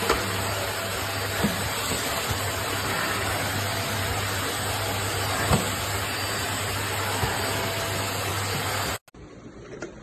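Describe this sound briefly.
A corded handheld stick vacuum cleaner switches on and runs with a steady rushing noise.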